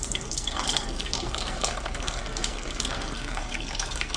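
Water running from a kitchen tap into an ice cube tray, a steady splashing hiss that starts just after the opening.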